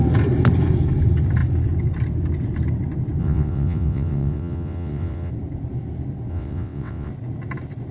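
Car cabin noise of a car driving slowly: a steady low road and engine rumble that gradually gets quieter, with scattered light clicks from inside the car.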